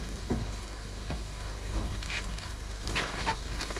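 Water splashing and dripping in irregular bursts as netted brown trout thrash in the tank water, over a steady low hum.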